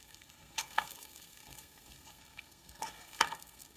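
A slotted spoon stirring chicken pieces through thick tomato gravy in a large nonstick pot, with a few sharp knocks of the spoon against the pot, the loudest about three and a half seconds in.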